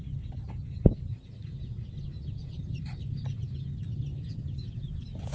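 Outdoor field sound: a steady low rumble with scattered faint, short bird chirps, a single sharp thump about half a second in, and a rustling hiss that begins near the end.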